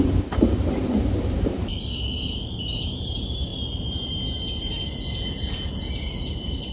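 Rainforest insect chorus: several steady, shrill, high-pitched tones with a pulsing call repeating about twice a second. It takes over abruptly about one and a half seconds in, after a few low knocks and thumps.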